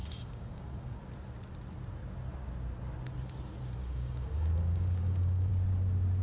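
Charcoal fire crackling with scattered sharp ticks, over a low rumble that grows louder about four seconds in.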